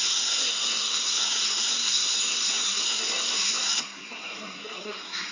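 Steady hiss of gas blowing from the nozzle at a fiber laser welding head, cutting off suddenly about four seconds in and leaving quieter machine noise.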